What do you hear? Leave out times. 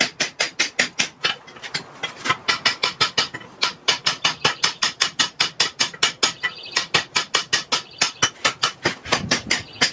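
Hand hammer blows on a steel drift driven through the eye of a hot steel hammer head resting on a steel bolster block.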